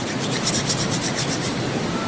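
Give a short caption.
Hands rolling small lumps of soft rice-flour dough into thin fingers, a faint rapid rubbing heard in three short spells.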